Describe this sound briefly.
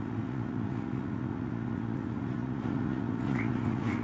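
Steady low mechanical hum.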